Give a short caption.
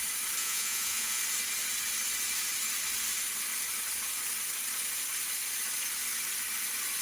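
Stone bead milling machine running steadily: a continuous mechanical whir under the hiss of rough beads and water churning in its pan. The pan is turning when it is meant only to vibrate.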